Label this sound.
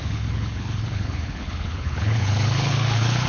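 motorcycle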